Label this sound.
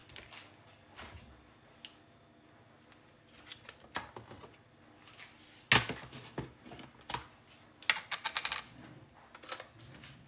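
whipped cream can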